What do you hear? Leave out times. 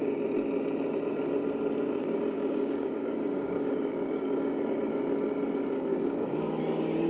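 Traxxas TRX-6 Mercedes-Benz G63 RC crawler driving at a steady pace while towing a loaded trailer: a steady droning hum from its drive.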